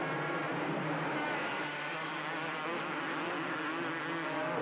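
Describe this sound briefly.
Several 250cc two-stroke motocross bikes racing, their engines revving hard, with the notes rising and falling as riders work the throttle.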